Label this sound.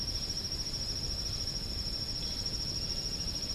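insects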